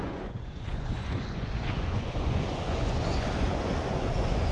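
Wind buffeting the microphone over the rush of a snow tube sliding down a packed-snow tubing lane, getting gradually louder as the ride goes on.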